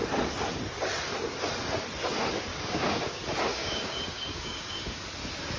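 High-pressure car wash wand spraying a car's side and wheel, a loud hissing splatter that surges in regular pulses and eases after about four seconds. A run of about five short high beeps sounds around four seconds in.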